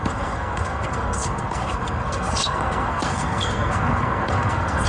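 Tennis rally: a handful of sharp racket-on-ball hits and ball bounces, the loudest about three seconds in, over steady background noise.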